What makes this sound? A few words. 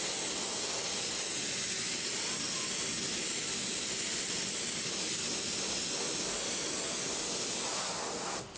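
airbrush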